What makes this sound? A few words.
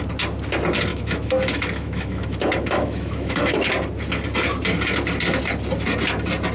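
chain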